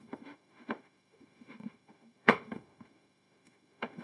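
Thick, stiff slime that will not stretch being pushed down into a glass mason jar by fingers: scattered soft squishes and small crackling pops, with one sharp click about two and a half seconds in.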